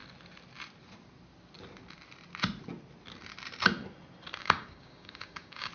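Small carving knife paring a hand-held piece of wood, rounding over the edges of a carved wooden bone: a few light shaving strokes, then three sharper slices about two and a half, three and a half and four and a half seconds in.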